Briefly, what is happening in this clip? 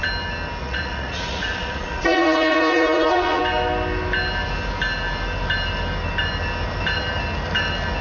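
Grade-crossing bells ringing in a steady, even rhythm while an approaching Union Pacific locomotive sounds its horn.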